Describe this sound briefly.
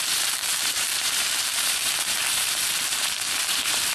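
Pieces of beef sizzling steadily on a hot round griddle pan over a portable gas stove, with a few faint clicks of the metal tongs and scissors handling the meat.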